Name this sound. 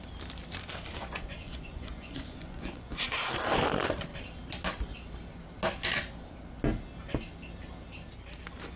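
plastic bag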